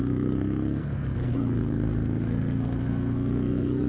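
Harley-Davidson Sportster Iron 883's air-cooled V-twin pulling hard under acceleration, its pitch climbing through one gear, dropping at an upshift about a second in, then climbing again until another upshift at the end.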